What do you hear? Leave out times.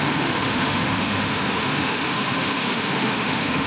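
Kubota DC-70 rice combine harvester's diesel engine running steadily as the machine cuts and threshes rice.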